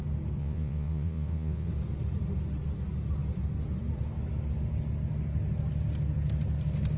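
A vehicle engine running steadily with a loud, low drone. A few light clicks come in near the end.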